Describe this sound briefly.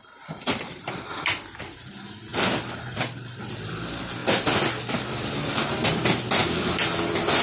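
Foil balloons being hit over and over by the blades of a spinning ceiling fan.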